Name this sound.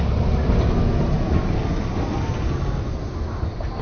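tram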